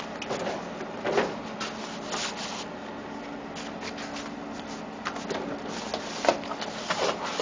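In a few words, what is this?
scratching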